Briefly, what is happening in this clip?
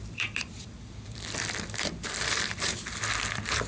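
Hands squishing and kneading slime mixed with foam beads, glitter and clay in a glass dish.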